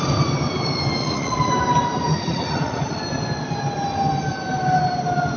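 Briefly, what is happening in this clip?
A motor on a CNC knife cutting machine winding down after the cut: a faint whine sliding slowly and steadily down in pitch over a low rumble.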